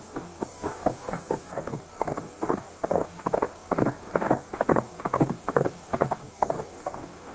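Hoofbeats of a horse ridden at speed, a quick uneven run of knocks that is loudest around the middle and thins out toward the end.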